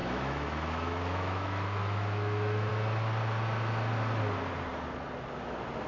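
Car engine revved by hand at the throttle, rising over about a second to a steady higher speed near 2500 rpm and held there for about four seconds, then falling back to idle. The rev is for an alternator charging test under raised rpm.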